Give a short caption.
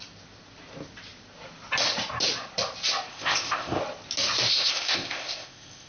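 Two dogs playing.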